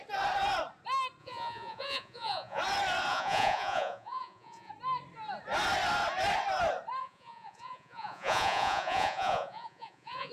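A crowd of protesters chanting slogans in call and response: a single voice calls a line and the crowd shouts it back together, four times, about every three seconds.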